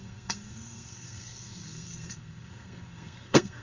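Fidget spinner spinning in the hand with a faint whirring hiss that fades out after about two seconds, then one sharp click near the end.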